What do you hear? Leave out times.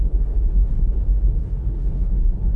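Car driving on city streets: a steady low rumble of engine and road noise.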